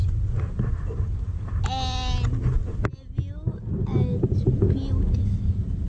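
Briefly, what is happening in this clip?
Steady low road and engine rumble inside a moving car's cabin.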